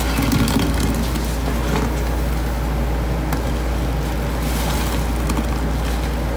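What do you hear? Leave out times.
Sponges soaked in thick blue cleaning-powder paste being squeezed and kneaded by gloved hands, giving a handful of wet squelches spread through the time over a steady low background hum.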